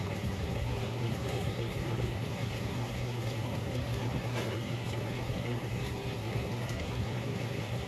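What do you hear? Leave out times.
Vegetables frying in a sauté pan over a gas flame: a steady sizzle over a low hum, with a few sharp pops.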